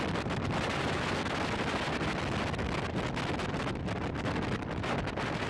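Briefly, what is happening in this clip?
Loud, steady wind rushing over the microphone, mixed with road and trailer noise, while riding in the open on a trailer towed behind a diesel pickup with twin exhaust stacks.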